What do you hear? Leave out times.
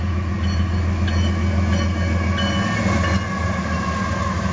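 Four GE diesel-electric locomotives, an ET44AC leading three ES44ACs, approach and pass with a deep engine drone and a whine that slowly falls in pitch.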